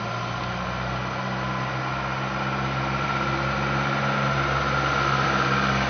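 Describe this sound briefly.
A minibus engine running as it drives along the wet street below, getting louder as it comes closer, over a steady hiss of rain and tyres on the wet road.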